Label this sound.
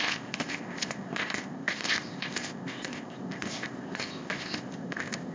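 toy figurine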